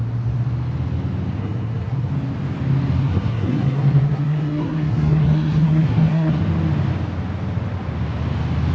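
Low, steady hum of road traffic, with a vehicle engine growing louder about three seconds in and fading again near the end.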